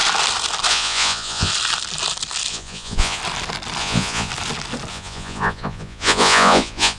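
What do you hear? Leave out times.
Wrapping sheets crinkling, crumpling and tearing in irregular handfuls as seasoned beef shanks are wrapped into a tight parcel.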